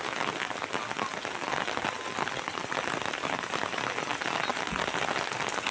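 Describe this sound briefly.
Steady rain: a dense, even patter of drops with scattered louder single drips.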